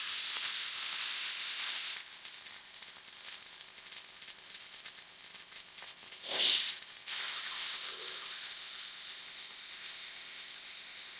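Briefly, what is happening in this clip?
Thick ribeye steak searing on a hot steel griddle plate, a steady loud sizzle with fat bubbling and spattering. The sizzle dips briefly a few times.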